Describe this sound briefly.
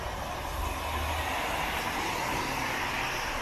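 City traffic on a rain-wet street.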